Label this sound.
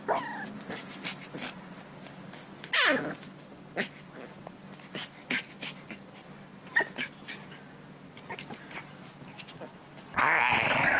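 dog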